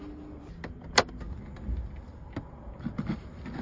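The Eriba camping trailer's entrance door being opened: one sharp latch click about half a second in, then a few light knocks and rustles.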